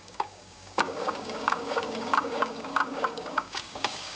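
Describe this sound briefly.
Bernina sewing machine stitching slowly: after a few faint clicks.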